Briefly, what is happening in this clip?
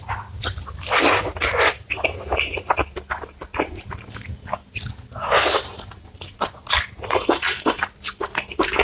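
Close-miked chewing of a man eating chicken roast and rice by hand, with crunchy bites coming at irregular intervals, several louder than the rest.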